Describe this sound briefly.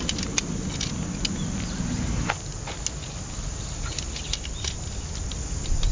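Light clicks and clinks of sectional tarp pole pieces being handled and fitted together, over a steady high buzz of insects.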